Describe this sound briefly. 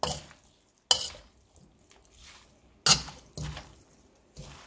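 A metal spatula knocking and scraping against a wok while tossing noodles and vegetables, with about eight sharp clacks at irregular intervals.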